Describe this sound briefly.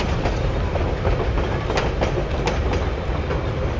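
New Zealand Railways JA-class steam locomotive JA1275 passing with its train, a loud steady rumble.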